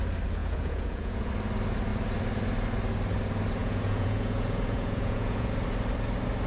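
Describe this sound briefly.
Honda Africa Twin CRF1100L's parallel-twin engine running under way with wind and road noise.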